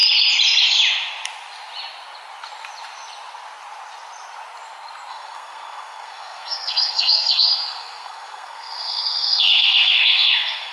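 A songbird singing: a quick trill of repeated notes falling in pitch, sung twice about nine seconds apart, with a few separate short notes in between, over a steady low hiss.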